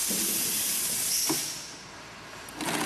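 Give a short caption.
Industrial overedge sewing machine for big-bag (FIBC) fabric running at speed as the fabric is fed through and its edge is stitched.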